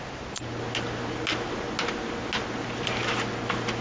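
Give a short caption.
Scattered sharp plastic clicks and taps.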